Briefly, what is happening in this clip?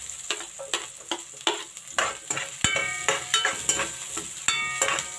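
Chopped onion and garlic sizzling in hot oil in a wok, while a metal spatula scrapes and clinks against the pan in quick, irregular strokes.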